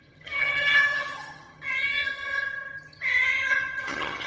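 Kitten meowing three times in long, drawn-out calls while held standing in a basin of bath water. Water splashes in the basin near the end.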